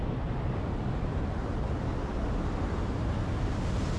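Steady, loud rush of water falling from a dam, with a low rumble underneath.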